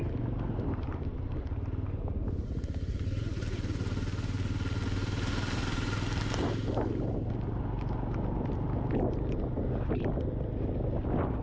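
Motorcycle engine running steadily while riding, its low drone constant throughout. A rushing hiss swells in about two and a half seconds in and cuts off about six and a half seconds in.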